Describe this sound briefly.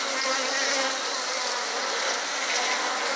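A honey bee colony buzzing faintly and steadily on the combs of an opened hive.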